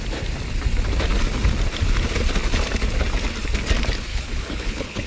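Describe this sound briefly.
Mountain bike descending a steep, rocky trail covered in wet leaves: tyres rolling over leaves and rocks and the bike rattling and clattering in a dense run of sharp knocks, over a steady low rumble of wind on the camera microphone.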